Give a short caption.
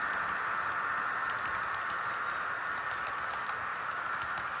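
HO scale model freight train rolling past on its track.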